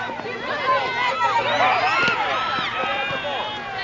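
Several voices shouting and calling over one another, the sideline spectators and players of a soccer game, with a single knock about halfway through.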